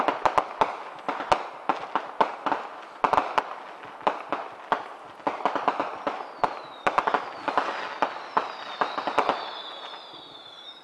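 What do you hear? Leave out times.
Fireworks going off in a dense run of sharp bangs and crackles.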